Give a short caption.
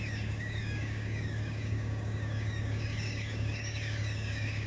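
A flock of black cockatoos calling overhead: many overlapping wavering screeches, one over another without a break, over a steady low hum.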